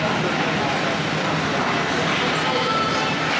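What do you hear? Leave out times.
Ice hockey play in an indoor rink: a steady arena hum with skates scraping the ice in a few short swells and occasional stick and puck thuds, under faint spectator chatter.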